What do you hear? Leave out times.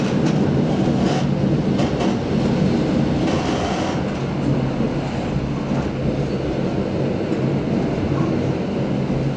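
Passenger train carriage running at speed, heard from inside.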